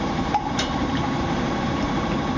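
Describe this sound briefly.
Laboratory overhead stirrer running steadily, its motor humming as the shaft mixes latex paint in a stainless steel container.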